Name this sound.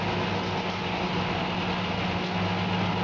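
sawmill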